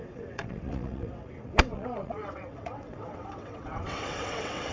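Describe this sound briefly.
Metal-on-metal latching of a surface-supplied diving helmet onto the diver's neck ring.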